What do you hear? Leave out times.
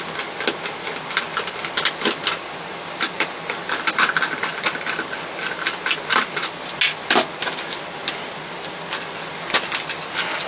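Irregular small clicks and taps of hand disassembly: a screwdriver working screws out of a cordless screwdriver's plastic housing, with plastic parts and small tools handled and set down on a hard table.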